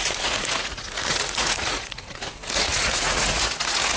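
Plastic courier mailer bag crinkling and rustling as it is handled, with irregular sharp crackles of the plastic.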